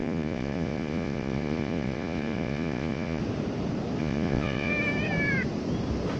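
A calico cat meows once, a single call about a second long about four and a half seconds in, dipping slightly in pitch at the end, as it walks up to the person.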